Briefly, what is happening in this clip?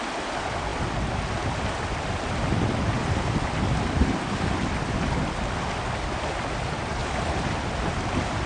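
Shallow mountain river rushing steadily over stones.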